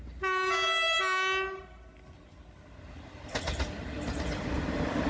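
PKP Cargo ET22 electric freight locomotive sounding its horn in two loud blasts in quick succession. About three seconds in, the locomotive draws alongside and passes with a rising rumble and clattering wheels over the rail joints.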